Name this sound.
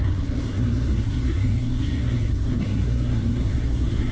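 hum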